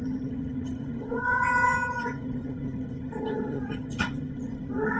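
A domestic cat meowing twice, two drawn-out meows about three seconds apart, each rising and then falling in pitch.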